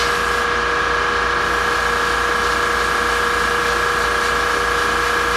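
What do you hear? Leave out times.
Hobby airbrush spray booth's exhaust fan running: a steady hum with a couple of held tones over a soft rush of air.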